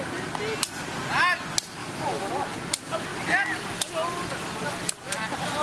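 Men's voices calling out over a steady hum of street traffic, with sharp taps about once a second.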